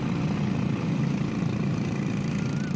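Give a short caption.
A field of small-engine microstock race cars running at racing speed on an asphalt track, their engines blending into one steady, loud drone.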